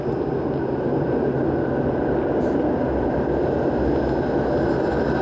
Soundscapes > Urban
voice 10 18-11-2025 tram
Tram, Rattikka, TramInTampere